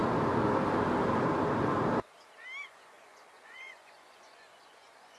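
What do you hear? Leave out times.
Steady road and engine noise inside a moving car's cabin.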